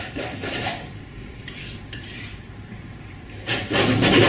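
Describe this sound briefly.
Painting knife scraping and spreading oil paint across a stretched cotton canvas in a series of short strokes.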